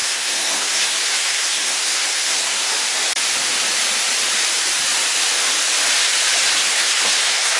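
Small Chegem Waterfall close by: falling water making a steady, loud rushing hiss, with a momentary break a little over three seconds in.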